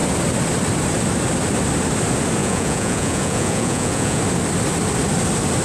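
Niagara Falls heard close up from its base: a loud, steady rush of falling water with no break or change.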